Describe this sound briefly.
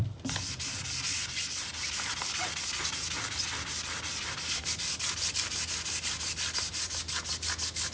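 A sanding pad rubbed back and forth along a steel hand saw blade to take off rust: a steady scratchy rasping in long stretches with short pauses.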